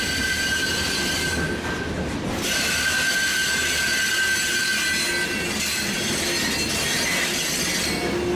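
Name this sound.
freight train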